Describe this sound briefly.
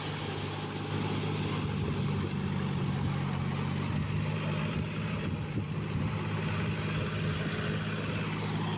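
John Deere 5045D tractor's three-cylinder diesel engine running steadily under load as it drives on cage wheels through deep paddy-field mud.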